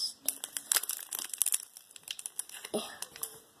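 Foil wrapper of a Pokémon Evolutions booster pack crinkling and tearing as it is worked open by hand: a dense run of sharp, irregular crackles.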